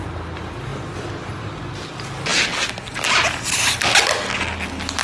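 A low steady hum, then from about halfway several short scraping, rustling noises of materials being handled.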